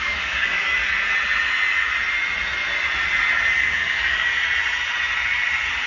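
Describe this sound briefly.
Electric polisher with a foam pad running steadily on car paint: a continuous motor whine that wavers slightly in pitch as the pad is worked over the panel.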